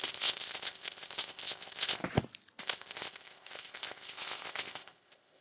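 Foil trading-card booster pack being torn and crinkled open by hand, a dense crackle that stops about five seconds in.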